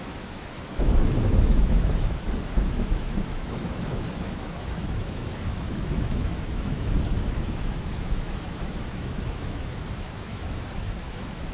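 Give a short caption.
Steady rain with thunder.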